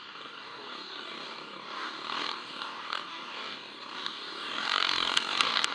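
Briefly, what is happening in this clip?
A motocross bike engine heard from the rider's helmet camera, revving up and down over and over as the rider races round the dirt track.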